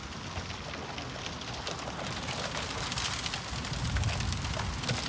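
Footsteps through dry grass and stubble, with the rustle of a trenchcoat, as many small irregular crackles over a low wind rumble.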